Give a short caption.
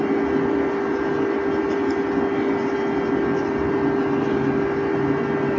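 Pencil scratching on paper, over a steady low electrical hum.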